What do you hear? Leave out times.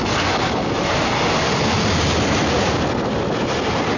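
Train running along the rails.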